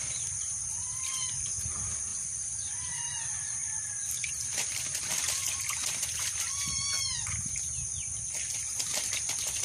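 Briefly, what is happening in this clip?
Ducks bathing in a shallow rain puddle: faint, repeated splashing and wing flapping in water.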